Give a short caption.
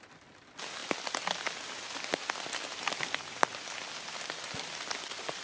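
Heavy rain falling steadily, an even hiss scattered with sharp ticks of drops striking the wet truck.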